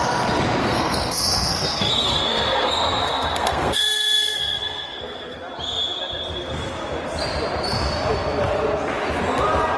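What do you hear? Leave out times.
Basketball game in a large echoing gym: the ball bouncing, sneakers squeaking on the hardwood court, and players and spectators shouting.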